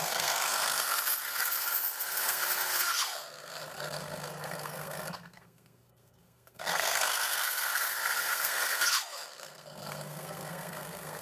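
A 550 W corded electric hand drill is run up twice, each time a whine rising steeply in pitch as the trigger brings it gradually up to full speed, then falling away as it is released and spins down. After the second run-up it keeps running lower and weaker for about four seconds while a hand grips the chuck to brake it.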